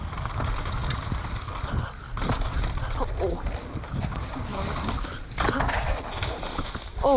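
Mountain bike rolling fast down a dirt forest trail: wind buffeting the camera's microphone over tyre and trail rumble. Brief voice sounds break through, with a loud call from a rider near the end.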